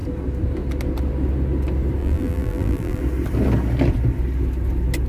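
Car cabin noise while driving: steady low engine and road rumble, with a faint steady hum above it.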